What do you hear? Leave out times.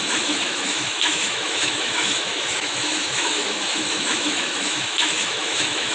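Milk squirting by hand from a water buffalo's teats into a steel pail: a steady hissing spray with a few louder spurts.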